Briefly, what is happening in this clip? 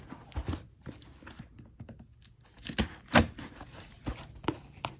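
Hands tearing packing tape off a cardboard shipping box and working the flaps open, with irregular sharp rips, crinkling and scraping.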